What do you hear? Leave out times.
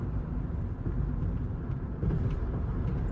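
Road and engine noise inside the cab of a Nissan NV200 van cruising at about 50 mph: a steady low rumble.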